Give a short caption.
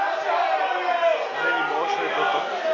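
Men's voices talking and calling out, several overlapping.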